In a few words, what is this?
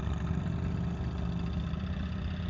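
motorcycle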